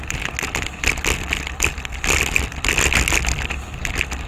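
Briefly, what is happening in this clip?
Bicycle and its mounted camera rattling and clicking as the bike rolls along an asphalt street.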